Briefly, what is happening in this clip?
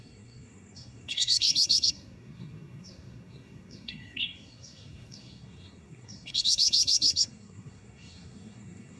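Female black-winged flycatcher-shrike (jingjing batu) calling.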